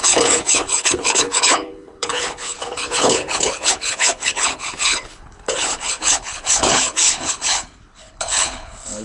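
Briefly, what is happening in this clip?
Metal spatula scraping over a domed iron saj griddle and the thin flatbread on it, in long runs of strokes broken by short pauses.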